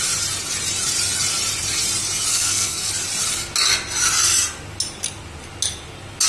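Steel ladle stirring milk in a stainless steel pot, a steady swishing, as vinegar is added to curdle it into chhena. From about three and a half seconds in come several sharp clinks of metal on the pot and of a spoon against a glass cup.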